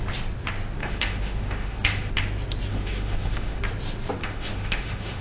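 Chalk writing on a chalkboard: a run of short, irregular scratches and taps as letters are chalked out, over a low steady hum.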